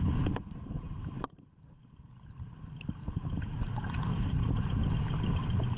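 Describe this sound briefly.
Muffled low rumble and wash of water heard through a camera held underwater in a swimming pool, changing abruptly a few times.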